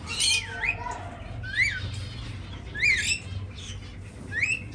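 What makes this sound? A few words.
lorikeet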